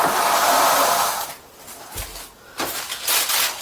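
Plastic cling film being pulled off a large food-service roll, a continuous rasp for about a second and a half. After a short pause comes a run of crinkling and rustling as the film is pressed around a pan.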